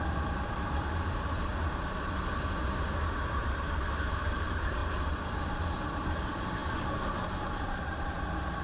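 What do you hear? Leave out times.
Rental go-kart engine running at racing speed, heard on the kart's onboard camera as a steady low rumble mixed with wind noise. A faint engine note drifts down and back up a little as the kart takes the corners.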